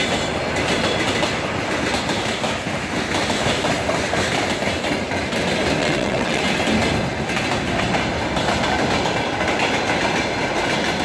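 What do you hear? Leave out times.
Freight train wagons rolling past: a loud, steady rumble of steel wheels on rail with a rhythmic clickety-clack over the rail joints, and a thin high metallic whine above it.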